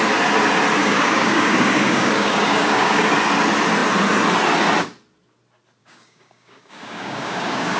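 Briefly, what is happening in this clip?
Steady hiss of a pressure-washer water spray on air-conditioning condenser coils.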